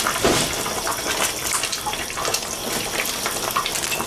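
A wooden spoon stirring a chunky pot roast in an enamel pot of bubbling juices on a high flame, with wet sloshing and scattered light knocks and clicks. The cornstarch slurry is being stirred in to thicken the juice.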